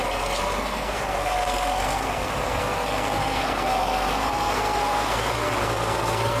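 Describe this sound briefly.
Tractor diesel engines working under load while pulling reversible ploughs through the soil.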